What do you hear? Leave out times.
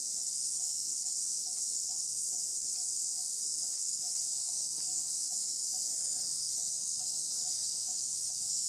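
Steady, high-pitched chorus of insects buzzing without a break.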